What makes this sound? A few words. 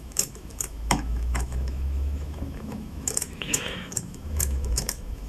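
combination padlock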